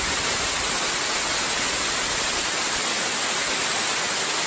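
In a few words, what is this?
waterfall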